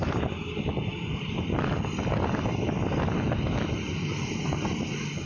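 Self-loading mobile concrete mixer's diesel engine running loud and steady as the machine drives slowly forward, dipping briefly near the end.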